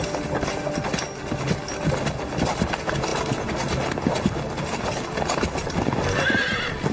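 Horses' hooves clip-clopping at a walk on a dirt road. A horse whinnies near the end.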